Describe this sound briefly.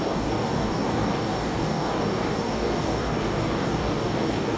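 Steady hum of an E231 series commuter train standing at the platform with its doors open.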